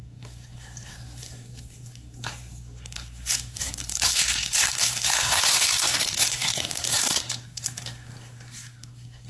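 The foil wrapper of a Topps Chrome trading card pack being torn open and crinkled for about three seconds, starting about three and a half seconds in. Before it come light clicks of cards being handled.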